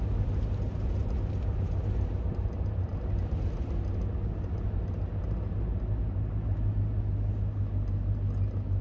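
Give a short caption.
Car driving along a road.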